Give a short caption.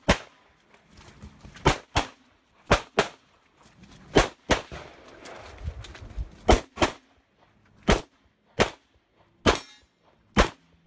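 Glock pistol shooting a course of fire.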